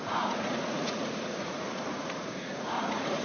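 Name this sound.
rowing machine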